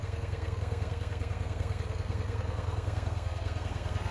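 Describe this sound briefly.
1973 Ural M66's 650 cc flat-twin engine idling steadily through its twin mufflers. It is an even, quiet idle: only intake and exhaust sound, with no whine from the timing gears or gearbox.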